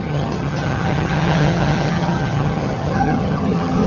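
A low, steady motor rumble with a hum in it that builds after the first second and fades just before the end, like a vehicle running close by.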